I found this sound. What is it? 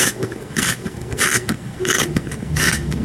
Pencil Sharpener
Recording of pencil being sharpened
writing, eraser, sharpener, office, pencil, school, draw